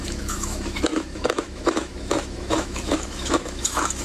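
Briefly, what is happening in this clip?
Frosty white ice being bitten and crunched between the teeth, in crisp cracks.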